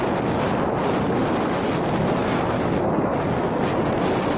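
Steady wind rush buffeting the microphone of a skater gliding fast over lake ice.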